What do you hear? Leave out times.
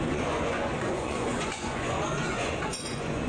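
Clinking and clatter of dishes and utensils at a busy buffet serving counter, many small clicks over a steady hum.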